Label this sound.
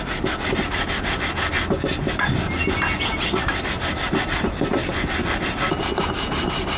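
dish scrubbing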